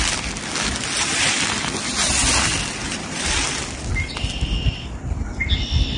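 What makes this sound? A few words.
bird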